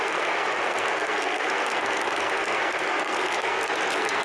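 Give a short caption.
River running steadily: an even rushing of water, with many tiny ticks flecking it in the high range.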